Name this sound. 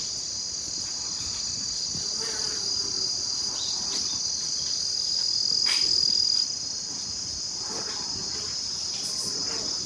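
insects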